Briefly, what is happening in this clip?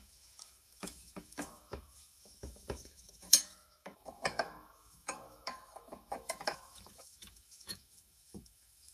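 Metal clinks, taps and scraping of a spanner working a nut off a bolt on an old clay-pigeon trap's linkage.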